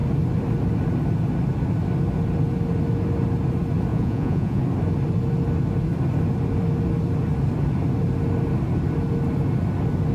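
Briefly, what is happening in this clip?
Steady cabin noise of a Boeing 737 MAX 8 climbing after takeoff, heard from a window seat over the wing: the deep, even drone of its CFM LEAP-1B engines and rushing air, with a faint hum that drifts in and out.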